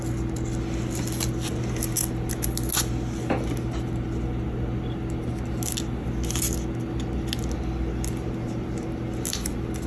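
Light, scattered clicks and taps from small pieces of glitter cardstock being handled and pressed down by hand, over a steady low hum. The sharpest clicks come about two and a half seconds in and again near the end.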